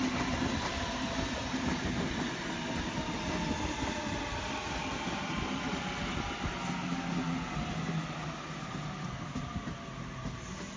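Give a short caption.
Sydney Trains Waratah (A set) double-deck electric train running past, its traction motors giving a whine that falls slowly in pitch.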